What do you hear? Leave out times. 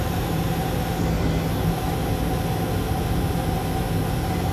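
Steady fan hum and airflow hiss of a bench fume extractor at a soldering station.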